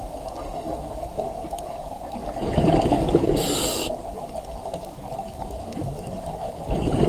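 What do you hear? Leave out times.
Scuba diver breathing through a regulator underwater. Each breath is a short hiss on the inhale.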